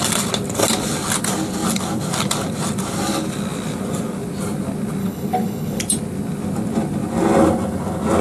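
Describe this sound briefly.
A paper spacer rubbing and rustling as it is slid and handled between a 3D printer's nozzle and its tape-covered build plate while the bed is levelled, with scattered small clicks over a faint steady hum.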